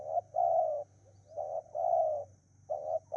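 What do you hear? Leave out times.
Spotted dove cooing.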